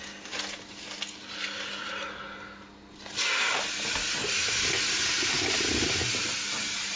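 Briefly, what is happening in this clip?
Inflatable vinyl ring being blown up by mouth.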